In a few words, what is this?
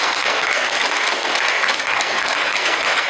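applause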